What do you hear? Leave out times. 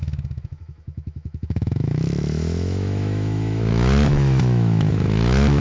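Honda Trail 125 (CT125) single-cylinder engine through a Yoshimura straight-through Cyclone full exhaust, revved in repeated throttle blips. Between the blips it falls back to a loping idle with each firing pulse audible, and now and then it holds a steady higher speed.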